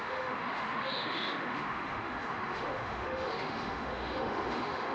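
Birds calling: low cooing notes at intervals and a pair of high chirps about a second in, over a steady background hiss. Faint clicks of a hand tool work bolts out of the engine.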